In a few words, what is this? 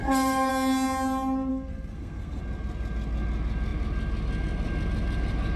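freight train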